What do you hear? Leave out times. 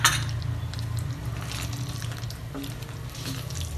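Wooden spatula stirring thick chicken curry gravy in a non-stick kadai, mixing in cream.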